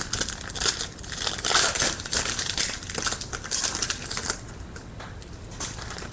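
Football trading-card pack wrapper being torn open and crinkled by hand, a run of sharp crackles that dies down about four and a half seconds in.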